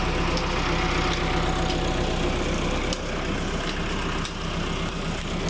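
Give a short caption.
Tractor's diesel engine running steadily, driving a tubewell pump, with water gushing from the outlet pipe into a brick tank.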